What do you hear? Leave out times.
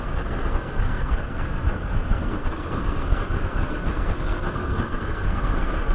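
KTM 990 Duke's parallel-twin engine running under way, its pitch climbing in several short rises as it accelerates, over a loud steady rush of wind and road noise.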